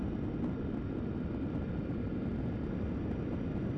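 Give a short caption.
Motorcycle cruising steadily along a winding highway: heavy wind rush on the mounted camera's microphone over the engine's even drone, with no changes in speed.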